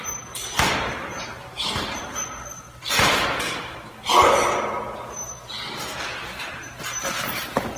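Heavy punching bags being kicked and punched: a series of hard thuds at uneven intervals, about six in all, the loudest near the end, each echoing in a large hall.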